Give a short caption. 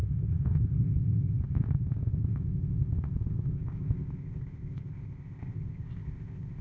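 Yamaha MT-07's 689 cc parallel-twin engine running steadily under way, recorded on the bike with no wind noise.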